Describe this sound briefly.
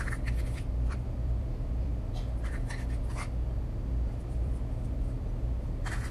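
Short, scattered scratchy rustles and taps of hands working pie crust and chocolate chips on parchment paper, over a steady low hum.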